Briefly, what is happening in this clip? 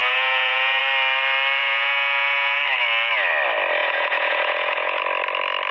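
A STIHL 070 two-stroke chainsaw rips lengthwise through a hardwood Merbau log at high revs. Its pitch sags and climbs back several times as the bar bogs down under load in the cut and recovers.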